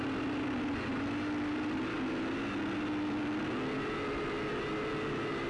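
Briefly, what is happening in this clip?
Syma X5C-1 quadcopter's small motors and propellers whining loudly, heard close up through its own onboard camera microphone.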